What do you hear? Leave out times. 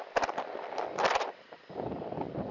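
Boeing 757 jet engines running with the exhaust pointed towards the microphone, the jet blast buffeting it in rough, crackling gusts.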